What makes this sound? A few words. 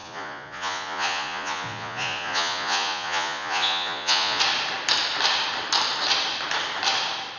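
table tennis ball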